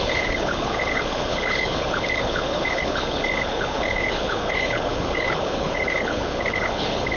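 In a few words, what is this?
cricket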